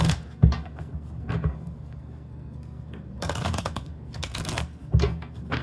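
A deck of oracle cards being riffle-shuffled by hand: several bursts of fluttering card riffles, the longest from about three and a half to five seconds in, with a couple of low knocks.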